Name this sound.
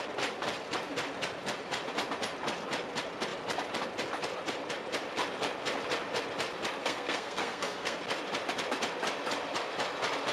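train wheel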